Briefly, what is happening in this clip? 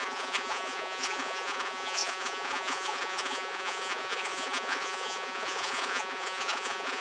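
Plastic spatula stirring undissolved borax powder through water in a stainless steel pot: a steady gritty swishing with occasional light clicks of the spatula against the pot, over the steady hum of the induction cooker.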